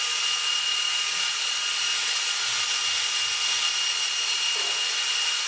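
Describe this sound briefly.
Power drill driving the screw of a motorcycle lift stand, raising the motorcycle.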